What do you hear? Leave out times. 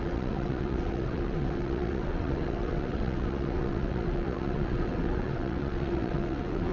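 Montreal Metro's rubber-tyred train running at a steady speed: a low rumble with a constant hum.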